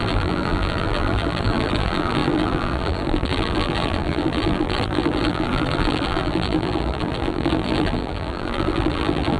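Off-road 4x4's engine running steadily under load, heard from inside the cab, with mud spattering against the windscreen and bodywork.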